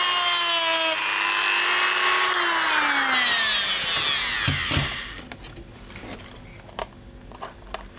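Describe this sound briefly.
Dremel rotary tool with a cutoff disc running at a steady high whine, with several short grinding bouts as the disc cuts a small notch into the plastic roadbed of an N scale track section.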